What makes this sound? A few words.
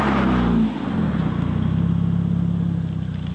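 car exhaust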